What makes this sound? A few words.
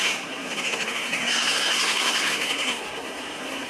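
magpie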